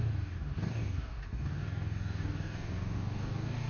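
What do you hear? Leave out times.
Kawasaki Ninja 650's parallel-twin engine heard from the bike itself, rising and falling in pitch as it accelerates and slows in traffic.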